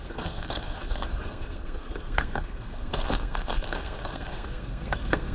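Plastic fertilizer bag crinkling as it is handled, with irregular scrapes and clicks of a spoon scooping granules out of it.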